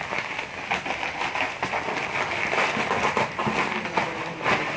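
Thin clear plastic packaging crinkling and rustling as it is handled and shaken open, a steady run of small crackles.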